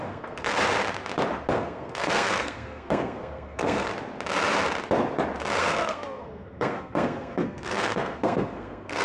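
Showtime "Texas Rattlesnake" 200-gram, 16-shot consumer firework cake firing: a sharp launch bang about once a second, each followed by a hissing crackle as its stars break into glittering bursts overhead.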